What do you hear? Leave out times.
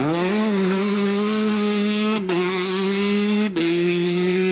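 A race car engine revved in quick rises and falls.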